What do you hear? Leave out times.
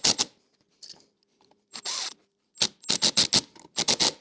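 Cordless impact driver driving a long wood screw through a metal engine mount into a wooden block, running in a series of short bursts with brief pauses between them.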